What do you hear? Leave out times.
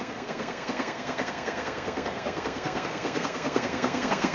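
Narrow-gauge steam locomotive, a class 99.23–24 2-10-2 tank engine, working a passenger train past at close range.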